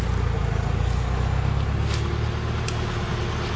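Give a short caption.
Heavily loaded Hoa Mai logging truck's diesel engine running under load as the truck creeps through mud.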